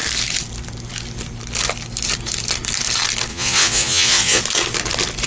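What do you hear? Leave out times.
Foil trading-card pack wrapper crinkling in the hands as a pack is torn open, in irregular crackly bursts.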